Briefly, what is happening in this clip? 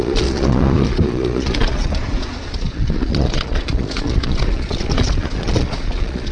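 Mountain bike ride at speed over a wooden boardwalk and dirt singletrack: wind buffeting the microphone and tyre rumble, with frequent clicks and rattles from the bike over bumps.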